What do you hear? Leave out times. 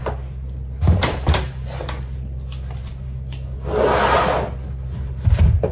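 Laundry being handled at front-loading washing machines: clothes pulled out of the drum.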